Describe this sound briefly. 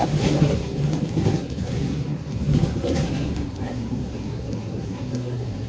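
Alexander Dennis Enviro 400 double-decker bus on the move, heard from inside the passenger saloon: a steady engine and road hum, with passengers' voices talking in the background.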